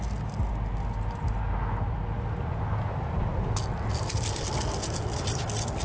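Clicks and crackles of a small grouper and its hard plastic lure being handled by hand: a brief crackle at the start, then a dense run of clicking from about three and a half seconds in. A steady low rumble runs underneath.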